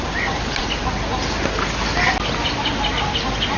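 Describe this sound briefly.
Birds calling outdoors: a long run of short, high, quickly repeated chirps.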